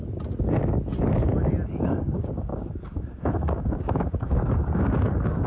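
Wind buffeting the camera microphone as a loud, gusting rumble, with irregular knocks and handling noise throughout.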